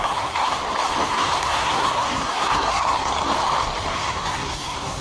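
Bicycle tyres rolling through dry fallen leaves and grass, a steady rustling crackle.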